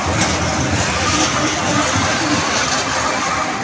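A fairground track ride running, a steady mechanical rumble of the cars on their rails, with crowd voices mixed in.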